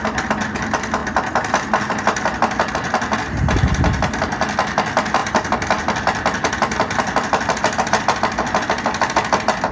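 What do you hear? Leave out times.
A chair making a rapid, even chugging that sounds like a tractor engine.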